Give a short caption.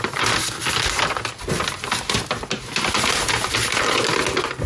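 Brown kraft packing paper being pulled out, unfolded and crumpled by hand.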